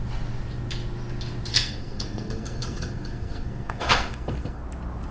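Light, irregular clicks of metal type sorts being picked from a wooden type case and set one by one into a composing stick, with two louder clicks partway through, growing fainter near the end.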